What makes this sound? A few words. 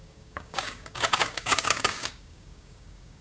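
knife cutting paper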